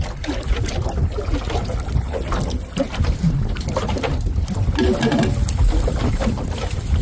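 Wind buffeting the microphone and water moving against the hull of a small open fishing boat at sea, a steady low rumble, with a brief louder noise about five seconds in.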